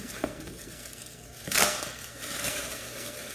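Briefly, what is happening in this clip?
Plastic packaging crinkling and rustling as a rubber charging mat is unwrapped and pulled out of its clear plastic bag, with three sharper, louder rustles.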